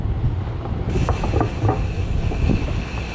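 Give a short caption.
Steady rumbling wind and road noise from riding a bicycle on the road, with scattered clicks and knocks.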